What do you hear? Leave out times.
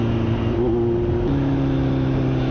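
Kawasaki Z900's inline-four engine running while riding.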